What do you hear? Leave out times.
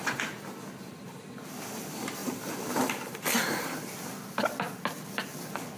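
Styrofoam packing peanuts rustling and clicking in a cardboard box as a small animal burrows through them.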